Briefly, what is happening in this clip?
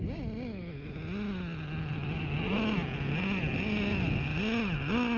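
Small nitro engine of a radio-controlled monster truck revving up and down repeatedly.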